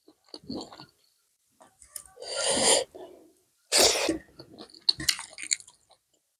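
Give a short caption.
Close-miked eating: a person chewing mouthfuls of rice and buffalo meat curry eaten by hand.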